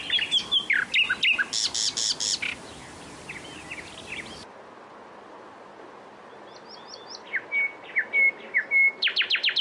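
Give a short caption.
A large reed warbler singing: loud phrases of rapidly repeated, harsh chattering notes and rattles, with short pauses between them.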